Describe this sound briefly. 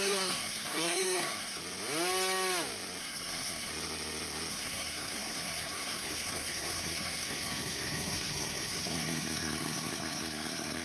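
OS Max NSU Wankel .30-size glow-fuel rotary model engine with propeller, running on a test stand.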